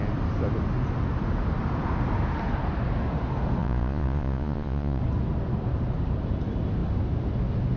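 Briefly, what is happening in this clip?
City street ambience: a steady low rumble of road traffic.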